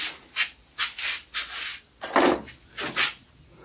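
A series of short scuffing and rubbing sounds, the loudest about two and a half seconds in.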